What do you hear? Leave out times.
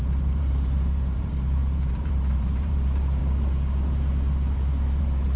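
Cessna Grand Caravan's single Pratt & Whitney PT6A turboprop engine and propeller running during taxi, a steady deep drone.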